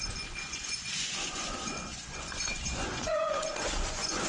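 Rabbit hounds running a track, giving short, faint bays, the clearest a brief falling howl about three seconds in, over footsteps through leaves and brush.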